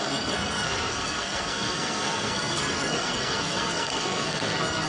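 Steady mechanical background noise, with a couple of faint clicks about four seconds in.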